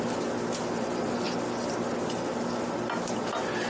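Scissors snipping through ghost peppers: a faint click early, then two sharper snips about half a second apart near the end, over a low steady hum.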